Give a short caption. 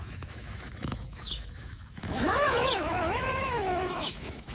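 MSR Hubba NX1 tent door zip pulled open along its curved track.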